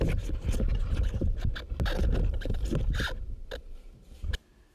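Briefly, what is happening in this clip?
Rubber gas mask being handled and pulled on right against the camera.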